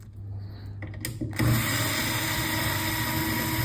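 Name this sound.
electric screwdriver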